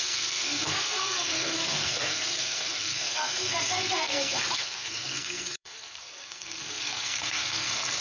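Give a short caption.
Marinated chicken breast pieces shallow-frying in hot oil in a frying pan: a steady sizzle.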